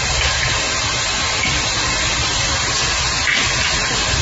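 Mostly quiet room tone with two or three faint short clicks and ticks from an egg being separated by hand, the eggshell halves handled and the yolk dropped into a bowl.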